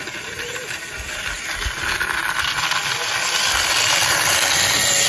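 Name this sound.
model locomotive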